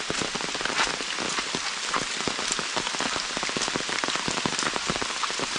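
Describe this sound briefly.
Steady rain falling, with many individual drops ticking sharply on a surface close by.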